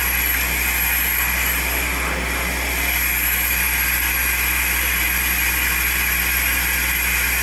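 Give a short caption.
Compact soil vacuum excavator running steadily while its suction pipe draws soil out of a hole among tree roots: a loud, constant drone with a thin high whine.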